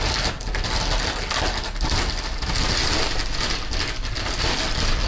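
Clear plastic bag crinkling and rustling as the boxed unit inside it is handled and lifted out, with two sharper crackles, one about one and a half seconds in and one near the end.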